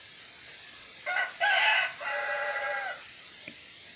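A rooster crowing once: two short notes, then a long held note that drops away at its end.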